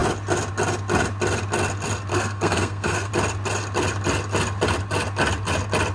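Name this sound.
wood lathe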